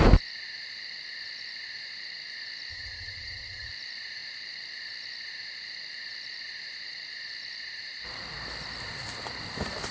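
A steady chorus of crickets chirping at night. A short loud burst of noise comes at the very start, and faint rustling and clicks come back in the last few seconds.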